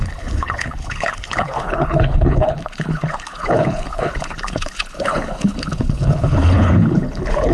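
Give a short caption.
Water gurgling and rushing around a camera held underwater, with bubbles and sudden strokes as the swimmer moves.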